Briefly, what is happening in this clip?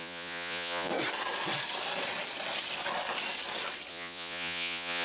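Steady hiss and splatter of a garden hose's water jet spraying onto plants.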